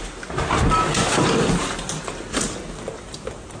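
Cardboard box being pulled open by hand, with scattered rustles, scrapes and light knocks.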